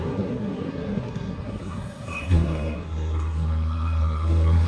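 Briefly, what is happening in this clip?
Automated side loader garbage truck (WhiteGMC Amrep Octo) running its diesel engine while the lifting arm tips carts into the hopper: a whine rises and falls several times as the arm cycles.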